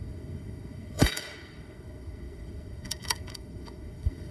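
A single sharp shot from a regulated Diana Outlaw .22 PCP air rifle, a crack with a short ring-out. About two seconds later come a few quick metallic clicks as the side lever is cycled to load the next pellet from the magazine.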